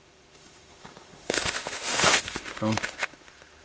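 A tobacco pipe being lit and puffed: about a second of hissing and crackling with a few clicks, followed by a short hummed 'mhm'.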